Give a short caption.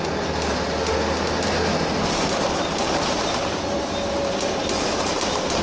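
Wright Eclipse single-deck bus heard from inside the passenger saloon while under way.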